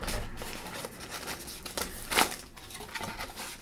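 Small kraft cardboard box being handled and opened by hand: faint, scattered scrapes and taps of cardboard, the loudest about two and a half seconds in.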